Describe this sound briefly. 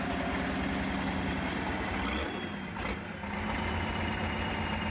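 Off-road trial truck's diesel engine running hard under load as it crawls up a steep dirt mound.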